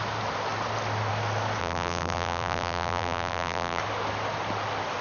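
Shallow creek water running over a rocky riffle, a steady rushing noise, with a steady low hum underneath.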